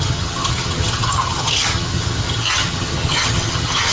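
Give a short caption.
A person chewing a mouthful of raw salad greens, with faint, irregular crunches.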